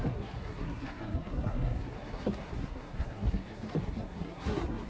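Wind buffeting the microphone as a low, gusting rumble, with small waves lapping and slapping against a small fishing boat's hull now and then.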